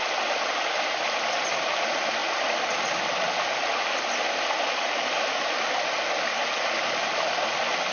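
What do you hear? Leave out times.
Small stream rushing and splashing over shallow rock ledges in a steady, even wash.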